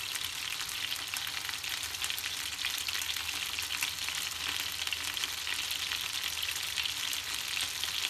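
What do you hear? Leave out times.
Chicken wings sizzling as they pan-fry in a nonstick frying pan: a steady crackling hiss that holds at an even level throughout.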